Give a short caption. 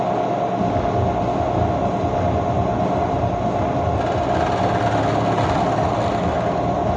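Milling machine cutting a cast iron block: a steady machining run with a constant mid-pitched tone.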